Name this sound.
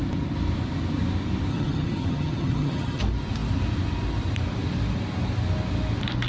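clam shells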